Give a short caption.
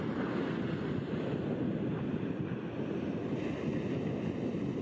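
Heavy shorebreak surf breaking and washing up a sand beach: a steady, continuous noise of waves, with wind noise on the microphone.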